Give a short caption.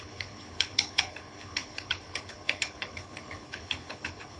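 Computer keyboard keys being pressed one at a time, giving irregular sharp clicks, some in quick pairs.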